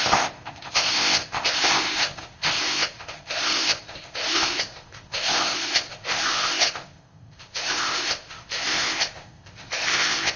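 Cordless power driver tightening circuit-breaker terminal screws in a series of short bursts, each under a second, its motor winding up and down each time, about a dozen in all with a longer pause about halfway through.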